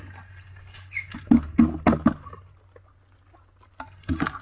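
Plastic feed bucket upended and knocked against the edge of a concrete trough to shake out wet feed: four quick hollow knocks about one and a half seconds in, then a few lighter ones near the end.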